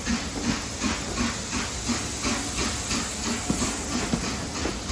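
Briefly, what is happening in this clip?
BR Standard Class 4 4-6-0 steam locomotive 75069 pulling a train away from a station.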